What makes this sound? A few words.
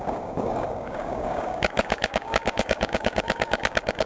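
paintball marker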